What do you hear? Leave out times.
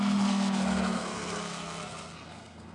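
Giant-scale RC Corsair's Moki 250 five-cylinder radial engine on a fly-by.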